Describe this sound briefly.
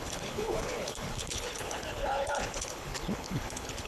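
Distant, indistinct voices over the steady rush of a shallow river, with scattered sharp clicks and clinks.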